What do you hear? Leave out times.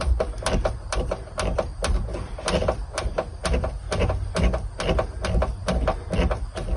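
Small clicks and rattles of hands fitting and removing a round fitting on a dashboard ignition switch shaft.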